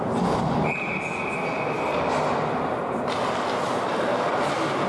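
Ice hockey rink noise: a steady wash of skates on ice and crowd murmur. About half a second in, a single high steady tone sounds for roughly two and a half seconds, then stops.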